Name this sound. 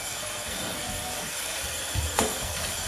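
dog paws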